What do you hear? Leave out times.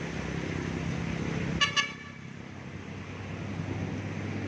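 Nearby road traffic: a motor vehicle's engine running steadily.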